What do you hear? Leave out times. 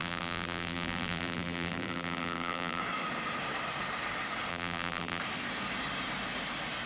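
Container freight train wagons rolling past close by: a steady, loud rush of steel wheels on the rails, with faint high tones wavering over it.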